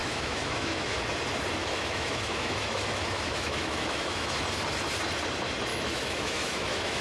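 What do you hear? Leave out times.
Cars of a CSX military freight train rolling steadily past, with continuous wheel-on-rail noise.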